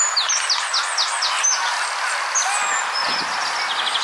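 Small songbirds chirping, with rapid downward-sweeping notes in the first second and a fast high trill near the end, over a steady outdoor background hiss.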